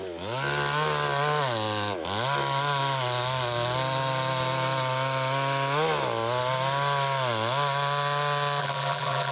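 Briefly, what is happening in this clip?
Two-stroke petrol chainsaw cutting through a thick tree trunk at full throttle, its engine note dipping briefly several times as the chain bogs down in the wood.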